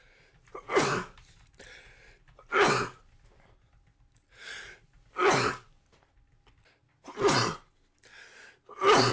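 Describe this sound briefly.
A person coughing.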